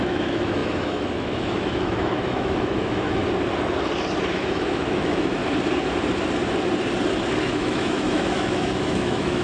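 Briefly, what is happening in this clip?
A diesel-hauled heritage train passing close through a station: a steady, loud rumble and rush of wheels and carriages on the rails.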